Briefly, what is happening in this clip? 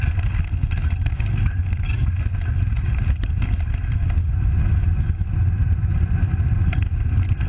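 Steady low rumble of wind and tyre vibration picked up by a handlebar-mounted camera as a Specialized Langster road bike rolls over a rough gravel and dirt trail, with scattered small clicks and rattles from the surface.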